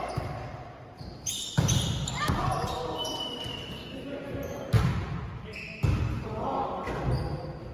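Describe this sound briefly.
A volleyball being struck again and again in an echoing gym hall during rallies: sharp slaps and thuds of ball on hands and floor, with players shouting and calling between hits.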